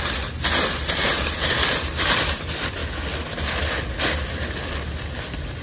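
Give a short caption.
Dry fallen leaves crackling and rustling as a calico cat paws and shifts about in a deep pile of them.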